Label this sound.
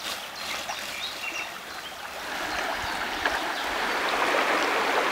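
river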